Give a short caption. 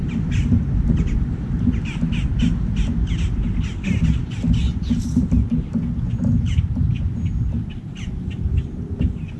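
A bird calling over and over in short calls, over a steady low rumble of wind on the microphone.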